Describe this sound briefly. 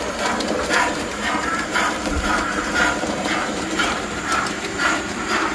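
A 00 gauge model train running along the track.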